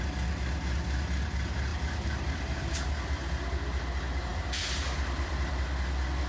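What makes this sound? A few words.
diesel locomotive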